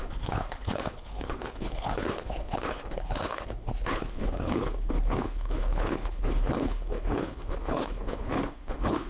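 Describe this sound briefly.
Close-miked biting and chewing of a cake coated in green matcha powder.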